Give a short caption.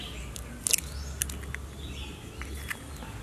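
An eggshell being cracked and broken open by hand over a hollowed sweet potato.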